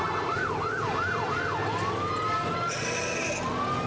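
Emergency-vehicle siren going off: four quick rising-and-falling yelps, then long slowly rising wails. Under it, engines run steadily.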